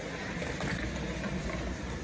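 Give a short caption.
Wheels rolling fast over a concrete warehouse floor, a steady low rumble.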